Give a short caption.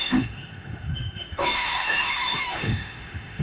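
MEMU train's wheels squealing against the rails on a sharp curve: two loud squeals.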